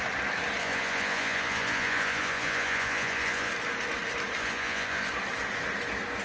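Lionel model freight train rolling past on its track, making a steady running noise of wheels and rails.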